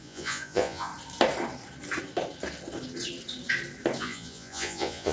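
Hands mixing and kneading soft, wet pastry dough in a glass bowl: faint, irregular squishing sounds, many short ones in quick succession.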